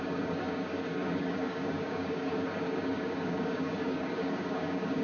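Steady background hum and hiss with no speech, even and unchanging throughout.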